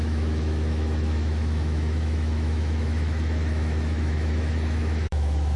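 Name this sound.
aircraft engine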